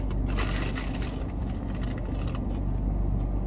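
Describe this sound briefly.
A Miss Vickie's potato chip bag rustling and chips crunching in several short spells, over the steady low hum of the car's engine running.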